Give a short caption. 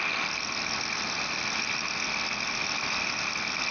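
WARCO lathe running with an end mill in the chuck, milling a block held on a vertical milling slide.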